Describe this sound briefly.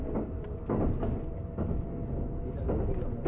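Kintetsu 50000 series Shimakaze limited express heard from inside its passenger cabin while running: a steady low rumble of wheels on rail, with a faint whine that creeps slightly up in pitch and several sharp knocks at irregular intervals.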